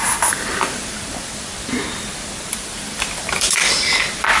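Soft taps and paper rustles from hands pressing a sticker onto a planner page and handling the paper, with two short clusters of sharper clicks near the end.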